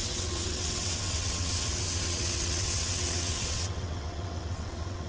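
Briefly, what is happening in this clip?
Diesel locomotives of a CN freight train running past with a steady low rumble.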